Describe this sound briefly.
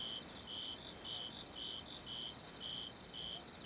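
Insects calling in chorus.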